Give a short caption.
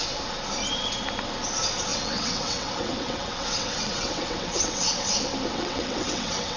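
Steady high-pitched buzz of forest insects, with short chirps scattered through it.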